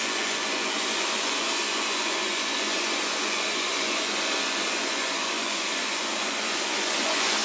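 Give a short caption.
Xiaomi Mi Robot Vacuum Cleaner running, its suction fan and brushes whirring steadily as it sweeps up scattered grains on a laminate floor.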